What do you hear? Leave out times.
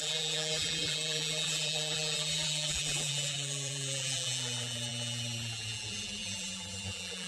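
Two-stroke chainsaws cutting through fallen tree limbs, the engines revving up and dropping back again and again. The sound changes abruptly a few times, as separate takes of saws at work follow one another.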